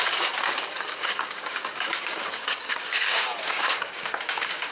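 Several people's feet scuffing and scraping on sandy dirt ground during a casual football game, a dense run of irregular scrapes and soft knocks.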